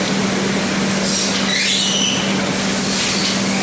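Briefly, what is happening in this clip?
Wooden broom-handle processing machinery running.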